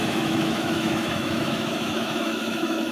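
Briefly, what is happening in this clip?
Hira 985 combine harvester running steadily while it unloads grain through its unloading auger.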